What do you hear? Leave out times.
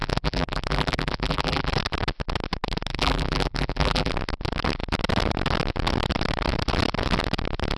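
Steady loud rush of wind and road noise from a motorcycle riding at speed, heard through the microphone of a camera mounted on the bike.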